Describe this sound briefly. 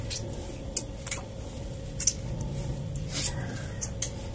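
Sticky bird lime, made from rat glue and liquid rubber latex, being kneaded and pulled apart between wet fingers, giving about half a dozen short tacky clicks and smacks. The mix is still too runny.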